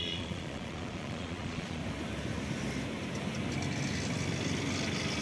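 Traffic on a flooded road: auto-rickshaws, a car and a scooter run their engines as they drive through deep standing water, with a steady hiss of splashing water. The hiss grows louder from about two and a half seconds in.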